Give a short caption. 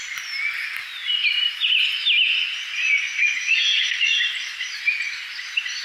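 Small finches twittering.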